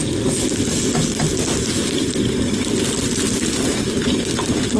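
Food sizzling in a frying pan: a steady sizzle with scattered small pops and crackles.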